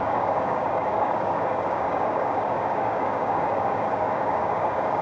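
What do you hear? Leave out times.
Maytag Neptune front-loading washers running a spin cycle, a steady, loud mechanical whir with no change in pitch or level.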